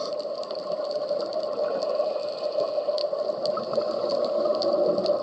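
Underwater ambient noise picked up by a diver's camera in its housing: a steady rushing hum with many short, sharp clicks scattered through it.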